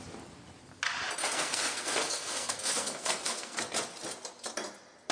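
Stainless steel Gorham flatware (forks, knives, spoons) clinking and rattling against itself as a handful is gathered and laid in a wooden drawer, with one louder clack near the end.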